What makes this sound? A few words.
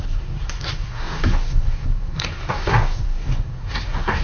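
book pages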